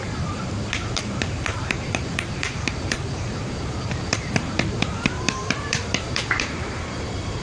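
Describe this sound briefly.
Small glass medicine vial clicking in the fingers as an injection is mixed.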